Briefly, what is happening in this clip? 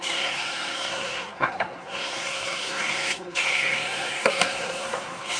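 Thickness planer of a combination woodworking machine planing rough pallet boards.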